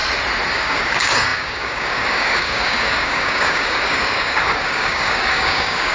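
Steady running noise inside a Kawasaki R160B subway car: wheels on rail and rumble as the train moves through the tunnel. A brief sharp hiss-like noise stands out about a second in.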